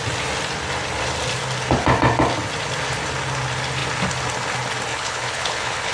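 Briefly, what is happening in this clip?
Radish pods and peas frying in oil in a nonstick pot, a steady sizzle as they are stirred with a wooden spatula.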